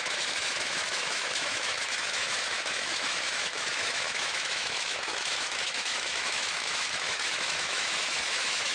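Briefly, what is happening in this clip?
Strings of red firecrackers going off continuously, a dense, unbroken rapid crackle of small bangs.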